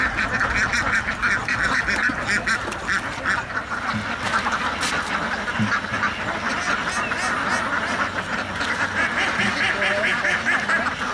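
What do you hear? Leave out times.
A large flock of domestic ducks quacking, many calls overlapping into a continuous chorus.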